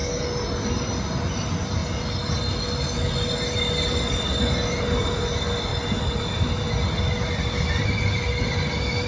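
Trenitalia Intercity passenger coaches rolling past along the platform: a dense rumble of wheels on rail with a steady squealing tone over it, growing slightly louder towards the end.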